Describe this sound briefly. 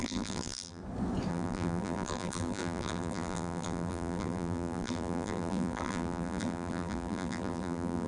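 Scattered metallic clicks and clinks of hand tools and bolts against a pit bike engine's cylinder head as the two long cam chain tunnel bolts are fitted and done up by hand.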